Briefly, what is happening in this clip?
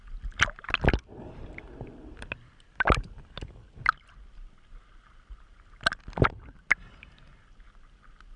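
Water sloshing and splashing against a waterproof action camera bobbing in and out of the surface.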